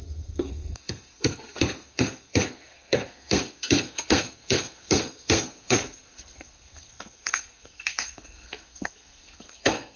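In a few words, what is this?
knocking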